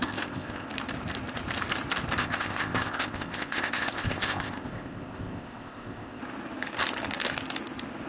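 Plastic flour packet crinkling and crackling as maida is poured from it into a steel bowl: a long run of crackles through the first half, then two short runs near the end.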